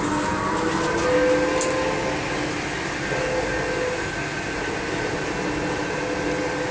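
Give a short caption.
Von Roll MkIII monorail train heard from inside the car.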